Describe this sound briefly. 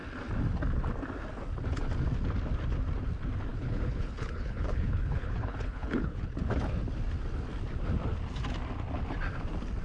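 Enduro motorcycle engine running hard and easing off along a trail, with wind buffeting the microphone.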